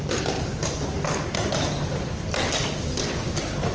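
Plastic chess pieces clacking down on boards and chess clock buttons being pressed during blitz play: short, irregular hollow knocks, several a second, over a steady low room hum.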